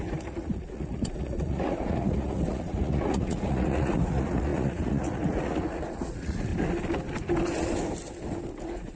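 Mountain bike riding downhill over a dirt trail: a steady rough rumble of tyres and riding noise, with scattered sharp clicks and rattles from the bike.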